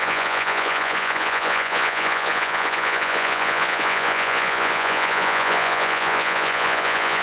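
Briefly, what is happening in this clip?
Television studio audience applauding, a dense, even clapping.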